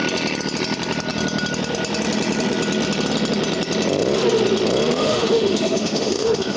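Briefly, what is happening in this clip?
STIHL handheld leaf blower's two-stroke engine running just after a cold start.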